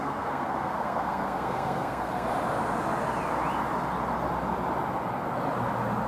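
Steady, even vehicle noise with no distinct events: road traffic and a Stadler KISS double-deck electric train approaching in the distance.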